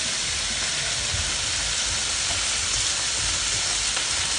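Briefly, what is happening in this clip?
Pork hock pieces sizzling steadily in hot oil in a nonstick frying pan with onion and ginger, being seared to golden brown. Metal tongs click and scrape against the pan a few times as the pieces are turned.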